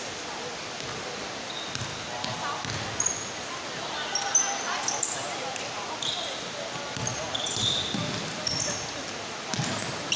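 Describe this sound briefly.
A basketball bouncing and being dribbled on an indoor court floor, with irregular low thumps throughout, short high sneaker squeaks, and players' voices echoing in the hall.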